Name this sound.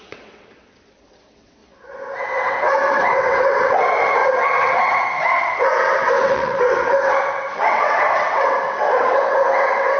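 dog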